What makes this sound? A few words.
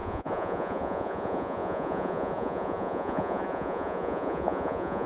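river ambience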